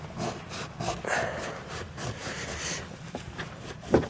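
Terry-cloth towel rubbing and wiping around the fuel pump opening of the fuel tank, a rough scrubbing rustle that eases off after about three seconds. A single sharp knock comes near the end.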